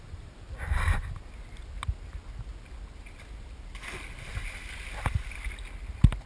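A person plunges into a river off a rope swing about four seconds in, a splash followed by water washing about. Water slosh and a few hard low knocks against the camera, loudest near the end.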